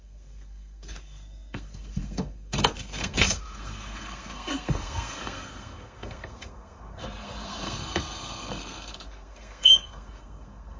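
Handling and movement noise while walking through doorways: a few sharp knocks about one and a half to two and a half seconds in, two stretches of rustling hiss, and a short high squeak about nine and a half seconds in, the loudest sound here.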